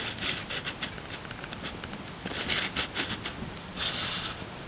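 Fire crackling inside a metal burn drum: clusters of quick, sharp snaps and pops, with a brief hiss about four seconds in.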